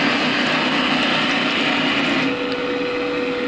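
A model boat's small motor whirring loudly as it drives the boat through the water, with water churning. About two seconds in, it drops to a quieter, steady hum.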